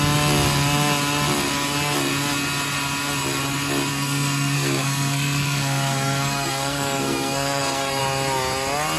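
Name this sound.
ice auger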